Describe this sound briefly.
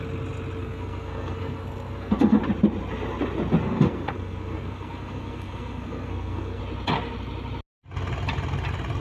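Diesel engines of a JCB 3DX backhoe loader and a Swaraj tractor running steadily as the backhoe loads soil into a tractor trolley.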